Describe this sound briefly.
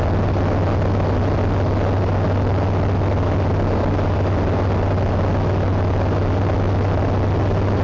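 Tecnam P92 light aircraft's Rotax 912 engine and propeller running steadily as a loud, even drone, with a strong low hum and no change in pitch.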